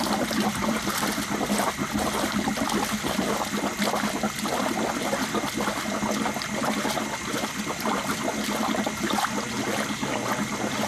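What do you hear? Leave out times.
Gas from a beer tank bursting through a blow-off hose into a bucket of liquid.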